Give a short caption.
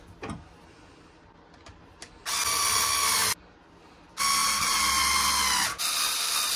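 Small cordless electric screwdriver whirring in three runs.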